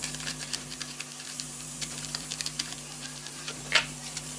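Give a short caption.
Irregular light clicks, taps and scrapes of a flat-bladed tool prying at a 3D-printed plastic core box and of the box being flexed to release a sand-and-resin core, over a low steady hum.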